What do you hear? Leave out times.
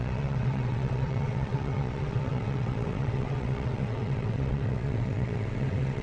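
John Deere CP690 cotton picker running steadily under load while picking, heard from inside the cab: a constant engine and machinery hum.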